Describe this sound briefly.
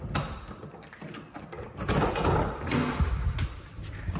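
A house's back door being unlocked and opened: a string of clicks, knocks and rattles from its lock and handle.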